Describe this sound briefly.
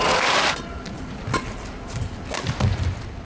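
Badminton rackets striking a shuttlecock during a rally: a handful of sharp cracks spaced unevenly.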